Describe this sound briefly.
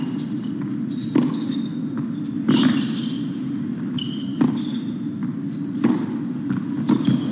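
Tennis rally on an indoor hard court.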